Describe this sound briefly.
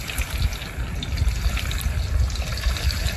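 Bacon sizzling in a skillet over a campfire: a steady frying hiss dotted with small pops, swelling a little as the strips are turned, over a low rumble.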